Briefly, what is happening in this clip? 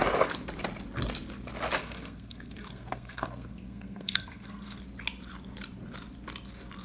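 A person chewing and eating a McRib sandwich and french fries: soft repeated mouth clicks and smacks.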